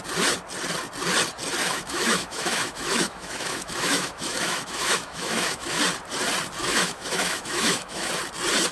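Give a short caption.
Bushcraft bow saw with a bent-branch frame cutting through a fallen conifer log.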